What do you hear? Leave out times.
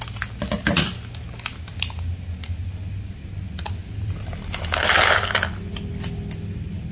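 Foil-and-plastic condiment sachets for an instant noodle cup crinkling and rustling as they are handled, torn open and emptied. Peanuts are tipped from their sachet into the cup.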